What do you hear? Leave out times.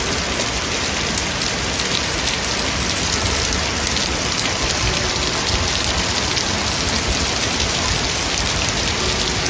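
Steady heavy rain falling on a street, lawn and parked cars, an even hiss flecked with the ticks of drops hitting close by.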